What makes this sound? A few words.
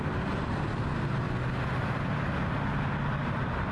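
fire engine siren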